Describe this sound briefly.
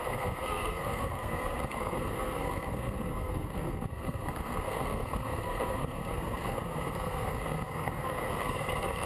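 Steady roar of wind buffeting the microphone of a handlebar-mounted action camera on a road bike moving at speed.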